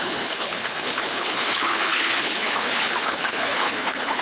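Footsteps crunching on gravel, irregular crackling steps with a louder crunch about two seconds in, over faint background voices.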